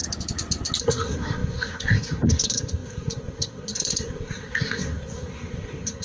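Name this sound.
fishing reel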